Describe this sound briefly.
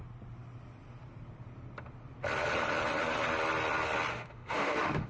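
Milwaukee cordless ratchet running a battery hold-down bolt down.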